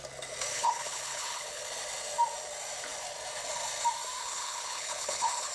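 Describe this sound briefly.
Cuckoo clock movement clicking and whirring as its weight chain is pulled through the sprocket.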